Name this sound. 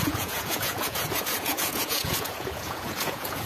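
hand saw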